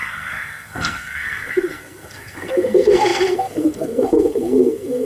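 Pigeons cooing: a run of low, warbling coos that starts about one and a half seconds in and keeps repeating.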